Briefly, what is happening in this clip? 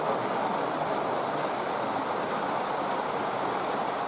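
G scale model steam locomotive and passenger cars rolling past on the track, a steady running rumble without a marked beat.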